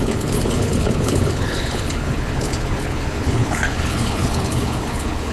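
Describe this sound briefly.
A fan running steadily, with scattered light metallic clinks and rattles over it.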